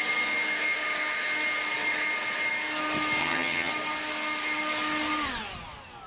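DeWalt 20V brushless cordless leaf blower running at steady full speed with a rush of air and a high fan whine. Near the end the trigger is released and the whine falls away as the fan spins down.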